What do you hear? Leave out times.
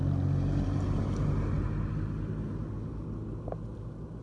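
A road vehicle's engine running close by, a steady low engine note that fades gradually as the vehicle drives away.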